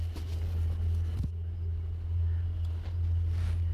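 A loud, steady low-pitched hum or rumble with faint scattered clicks over it.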